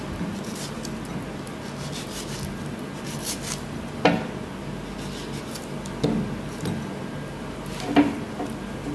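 Small kitchen knife cutting a ripe mango into small pieces over a bowl: soft rubbing and cutting sounds with a few sharp taps.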